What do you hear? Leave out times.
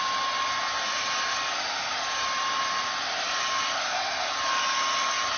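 Handheld hair dryer running steadily on damp long hair, a constant rush of air with a steady whine from its motor.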